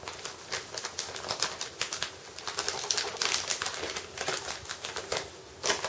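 Small clear plastic bag crinkling and rustling in the hands in quick, irregular crackles.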